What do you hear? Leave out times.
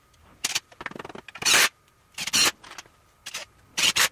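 Irregular knocks, taps and clatter of softwood battens being handled and set down on a plastic folding workbench as a small stud frame is put together, some in quick clusters. A faint steady high whine runs underneath.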